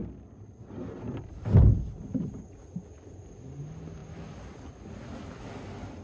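Behlen Country poly stock tank being unloaded off a utility vehicle's bed, landing on the ground with one heavy thump about one and a half seconds in, followed by a few lighter knocks.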